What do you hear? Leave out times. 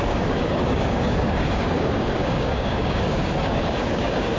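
Freight cars of a passing Canadian Pacific train, tank cars and covered hoppers, rolling by at speed: steel wheels clattering steadily over the rail joints in a loud, continuous rumble.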